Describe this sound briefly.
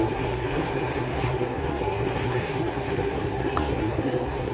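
A steady mechanical hum with a low rumble, unchanging throughout.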